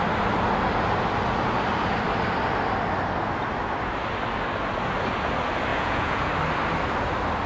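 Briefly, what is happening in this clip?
Steady roar of dense expressway traffic: tyre noise and engines of many cars and trucks passing together.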